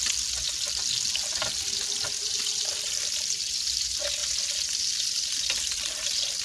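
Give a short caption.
Meatball patties frying in hot oil in a pan, a steady sizzling hiss.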